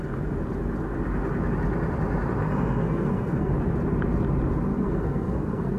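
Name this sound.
car horn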